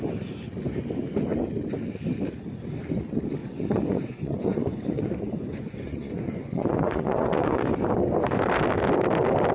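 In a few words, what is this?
ATV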